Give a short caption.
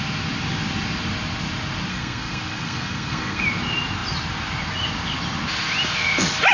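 Outdoor ambience.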